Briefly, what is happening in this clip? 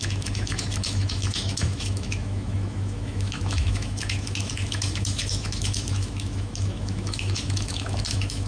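An otter chewing food, a rapid run of small wet crunches and smacks that comes in spells with short pauses between them, over a faint steady hum.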